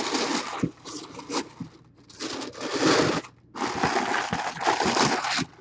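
Tissue paper crinkling and rustling as hands pull it open, in three long bursts and a short one at the end.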